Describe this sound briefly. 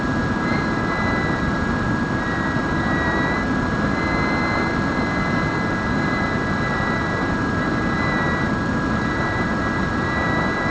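Bixler foam RC plane's brushless electric motor and pusher propeller whining at a steady pitch that wavers slightly, under a constant rush of wind over the airframe, heard from the onboard camera in flight.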